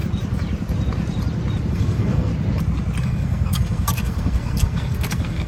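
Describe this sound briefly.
Eating sounds.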